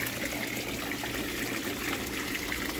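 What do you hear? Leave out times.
Steady trickling and splashing of water running into a small fish pond, with a faint low hum underneath.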